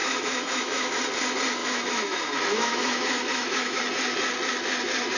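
Havells mixer grinder running steadily with a small stainless-steel dry-grinding jar, milling dried lentils into fine besan (gram flour).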